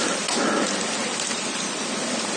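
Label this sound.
ambient noise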